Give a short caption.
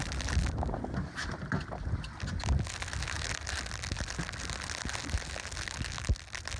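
Wind buffeting the microphone in a low, steady rumble, with a few sharp knocks.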